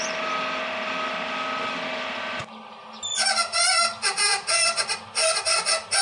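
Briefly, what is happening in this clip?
Metal lathe taking a cut in 4140 steel with a carbide insert.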